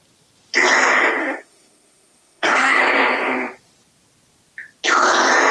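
African grey parrot making three raspy, breathy vocalisations, each about a second long, with short pauses between them.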